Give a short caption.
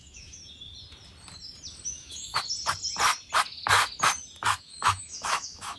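Kitchen sponge dabbing paint onto a canvas.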